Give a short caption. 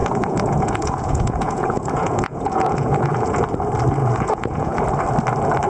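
Muffled underwater noise picked up by a camera in a waterproof housing: a steady crackling rush of water with no clear single event.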